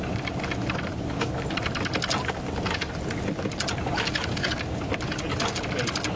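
A motor vehicle's engine running with a steady low hum, under a dense, irregular clatter of rattles and clicks.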